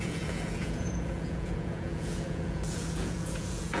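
Steady low machine hum with a constant drone from the cafeteria's serving-line equipment. A short voice sound comes near the end.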